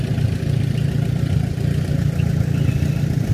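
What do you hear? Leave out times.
Allis-Chalmers B tractor's four-cylinder engine running steadily as the tractor drives past.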